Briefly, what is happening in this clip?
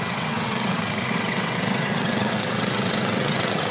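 Yamaha Kodiak 400 ATV's single-cylinder engine running as it pulls a loaded grapple-loader trailer, growing louder as it comes close and passes.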